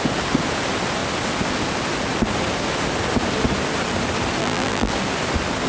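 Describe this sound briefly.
Distant aerial fireworks shells bursting as scattered sharp bangs, some in quick clusters, over a steady rushing noise.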